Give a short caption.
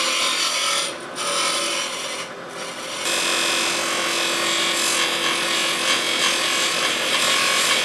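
Woodturning on a JET lathe: gouges cutting a spinning wooden blank, a rough scraping hiss with chips flying.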